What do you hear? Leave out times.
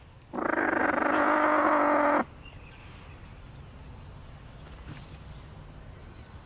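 Chickens in a nest crate: a few short, soft calls.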